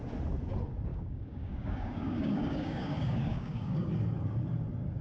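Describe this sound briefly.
Seven Dwarfs Mine Train roller-coaster cars rolling along the steel track, heard from a rider's seat as a steady, loud rumble.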